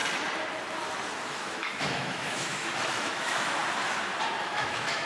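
Ice hockey rink during play: a steady din of skates scraping the ice, with a thud about two seconds in.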